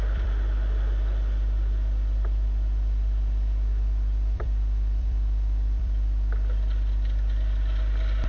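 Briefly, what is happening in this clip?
Onboard ride sound of a Viper 200 motorcycle under way: a steady low rumble of engine and wind.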